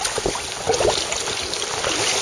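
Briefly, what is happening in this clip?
Choppy sea water slapping and splashing against a sea kayak's hull as it sails, with irregular splashes throughout.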